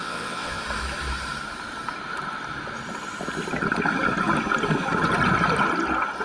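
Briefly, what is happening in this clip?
Scuba diver breathing through a regulator underwater.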